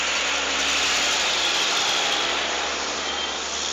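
A lorry's engine and road noise passing close by, swelling to its loudest about a second in and then easing a little.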